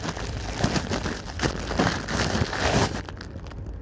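Clear plastic sleeve around a stack of disposable cups crinkling as a cup is pulled out, a dense run of irregular crackles that dies down about three seconds in.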